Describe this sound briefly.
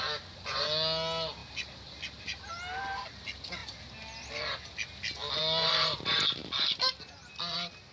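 A group of domestic geese honking over and over in short, harsh calls, several at a time, while they are being fed.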